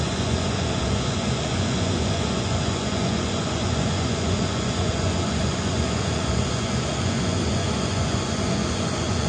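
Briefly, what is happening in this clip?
Pink noise test signal played steadily through a JBL SRX815 / SRX828SP PA system for a Smaart acoustic measurement: an even, unbroken hiss across all pitches at a constant level.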